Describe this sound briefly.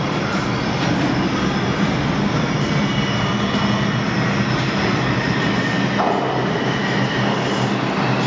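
R142-family New York City subway train approaching on the local track and pulling into the station.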